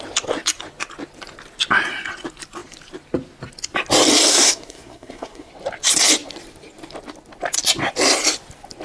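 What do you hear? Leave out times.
Close-up eating sounds: steady chewing with small clicks of chopsticks and spoon, broken by several loud slurps as noodles and spoonfuls of soup are sucked in.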